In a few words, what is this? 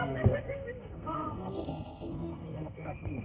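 whistle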